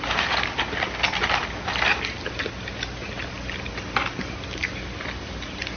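Two people chewing and biting fast food, curly fries and a toasted turkey and Swiss sandwich, with small mouth clicks, busiest in the first couple of seconds.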